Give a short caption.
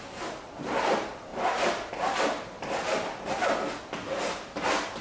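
Strokes being worked onto a large textured canvas.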